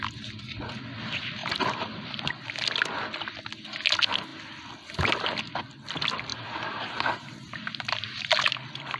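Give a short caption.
Hands crumbling and squeezing yellow sand blocks into water in a plastic tub, the wet sand sloshing. Through it run many small, irregular gritty crackles.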